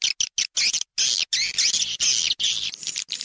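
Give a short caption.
Swiftlets twittering.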